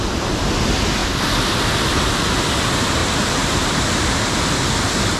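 Steady rush of falling water from a river weir or waterfall. It drops away abruptly shortly before the end.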